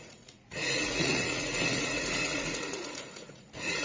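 Domestic sewing machine running steadily as it stitches a seam through fabric and buckram. It starts about a second in, stops briefly near the end, then starts again.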